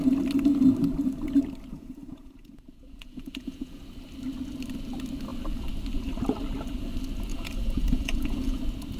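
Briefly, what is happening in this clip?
Muffled underwater sound picked up by a camera held below the surface: a low steady drone with scattered sharp clicks.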